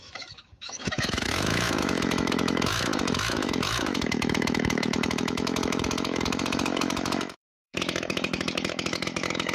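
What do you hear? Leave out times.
TVS 50 moped's 50cc two-stroke single-cylinder engine running loud with its silencer removed, exhaust blasting straight out of the bare port.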